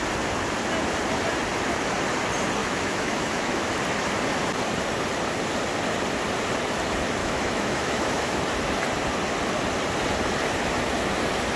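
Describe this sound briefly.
A rocky mountain river rushing over boulders and rapids: a steady, unbroken rush of water.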